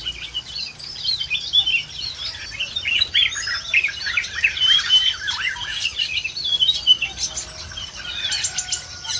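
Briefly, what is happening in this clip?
Aviary birds calling, black-naped orioles among them.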